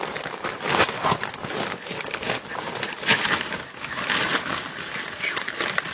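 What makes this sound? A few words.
plastic sheeting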